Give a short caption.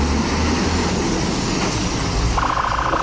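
Fire engine's diesel engine running with a deep rumble as the truck pulls out and drives off.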